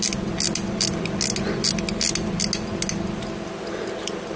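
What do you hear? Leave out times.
Soviet Molnija mechanical pocket watch ticking faintly and steadily.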